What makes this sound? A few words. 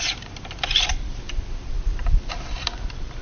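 musket ramrod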